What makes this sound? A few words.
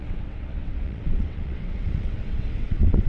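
wind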